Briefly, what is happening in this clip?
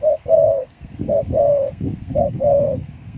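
Spotted doves cooing.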